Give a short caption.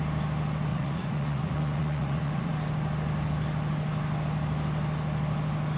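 Interior of a CAF Class 3000 diesel multiple unit standing at a platform.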